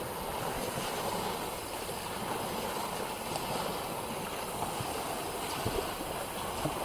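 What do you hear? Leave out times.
Steady outdoor noise of small waves washing onto a sandy lakeshore, mixed with wind on the microphone, with a few faint ticks scattered through it.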